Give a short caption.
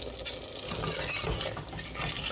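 Steel ladle stirring and scraping a thick tomato masala in a stainless steel pressure cooker.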